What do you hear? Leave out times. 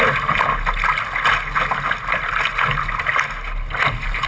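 Steady rush of water along the hull of a Laser sailing dinghy under way in choppy water, with sharper slaps of waves against the bow now and then.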